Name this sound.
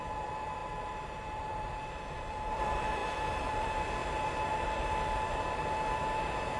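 gas flow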